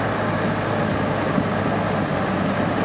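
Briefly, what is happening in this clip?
Off-road 4x4's engine running steadily at low revs as the vehicle crawls slowly over rocks.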